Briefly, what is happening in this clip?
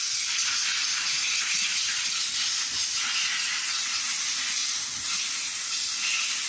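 Compressed-air blow gun blowing off freshly washed pistol parts.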